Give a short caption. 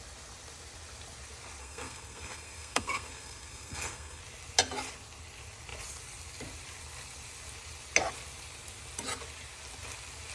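Pork pieces with green onions frying in a nonstick pan: a steady sizzle.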